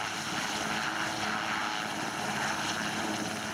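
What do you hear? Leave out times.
French Army Puma-type twin-turbine military helicopter running steadily close by: a constant turbine whine over the deep drone of the main rotor.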